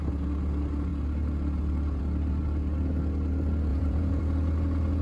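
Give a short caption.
Vehicle engine running under load as it climbs a narrow uphill road. Its note shifts a few times.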